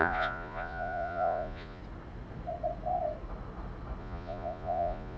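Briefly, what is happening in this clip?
Spotted dove cooing as a caged decoy to lure wild doves.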